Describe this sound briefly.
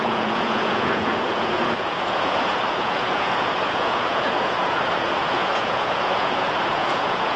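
Loud, steady rush of floodwater.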